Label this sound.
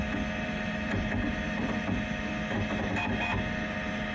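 computer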